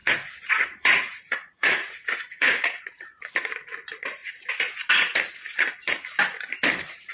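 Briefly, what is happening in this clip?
Hands kneading and slapping a lump of damp slate-pencil powder dough in a steel plate.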